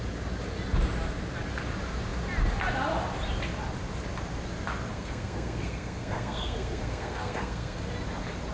Shuangxi, New Taipei City - Small towns
A group of the old man sitting in the intersection chat, Sony PCM D50 + Soundman OKM II